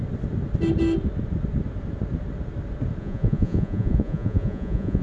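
Two short vehicle horn toots in quick succession, heard from inside a car in slow traffic, over a steady low rumble.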